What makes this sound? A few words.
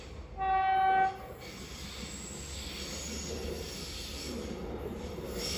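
electric train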